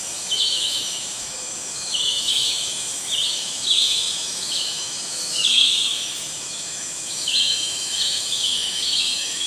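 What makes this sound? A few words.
insects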